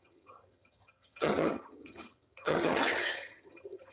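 Two short clattering rattles of hard objects knocking against a glass bowl of water, about a second apart, the second one longer.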